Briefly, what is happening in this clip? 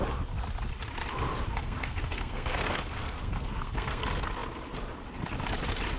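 Mountain bike riding fast down a dirt and stone trail: tyres rumbling over the ground and the bike clattering with many short knocks and rattles, under heavy wind noise on the bike-mounted microphone.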